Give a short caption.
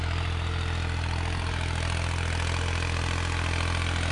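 Turbocharged diesel engine of a New Holland 3630 Plus tractor running steadily under load as it pulls a disc harrow through ploughed soil.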